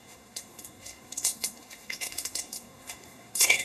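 Kitchen scissors cutting dried kombu kelp into a spice grinder cup: a run of sharp, irregular snips, with a louder, longer crunch about three and a half seconds in.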